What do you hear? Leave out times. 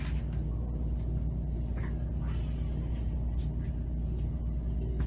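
Steady low mechanical hum and rumble of a railway station platform, with a few faint clicks scattered through it.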